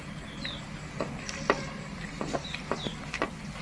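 Small clicks and taps as a young macaque eats greens from a plastic plate, with a few short, high, falling chirps between them.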